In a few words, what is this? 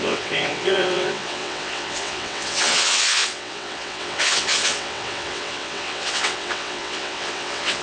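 tape roll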